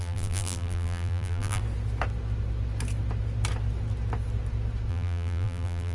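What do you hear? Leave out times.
Sharp metallic clinks of a plate and metal tongs knocking against an aluminium pressure cooker pot, scattered and irregular.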